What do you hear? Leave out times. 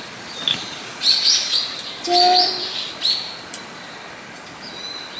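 Small birds chirping and calling on and off.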